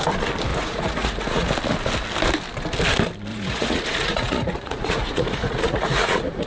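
Cardboard and plastic packaging rustling and crinkling as a boxed figure is worked up out of a tight-fitting cardboard shipping carton, with scattered scrapes and knocks of cardboard on cardboard.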